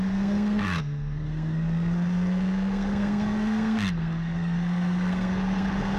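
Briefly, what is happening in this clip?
Seat Leon 5F Cupra 290's turbocharged 2.0-litre four-cylinder engine, heard through its stock two-silencer exhaust, pulling hard through the gears. The engine note climbs in pitch.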